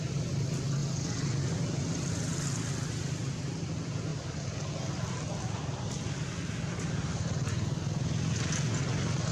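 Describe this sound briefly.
An engine running steadily, giving a constant low drone.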